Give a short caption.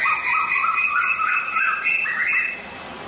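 Songbird calling.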